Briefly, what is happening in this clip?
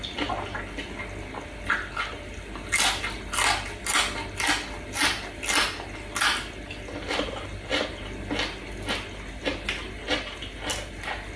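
Close-miked crunchy chewing of crisp raw green vegetables.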